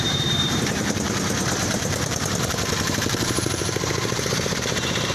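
A motor vehicle's engine running steadily at idle close by, a continuous low hum with a fast, even pulse.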